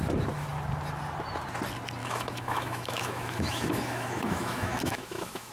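A vehicle engine idling steadily, with a loud thump just after the start and scattered footsteps, knocks and clicks. The engine hum stops about five seconds in.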